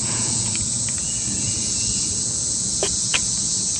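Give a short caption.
A steady, high chorus of insects droning without a break.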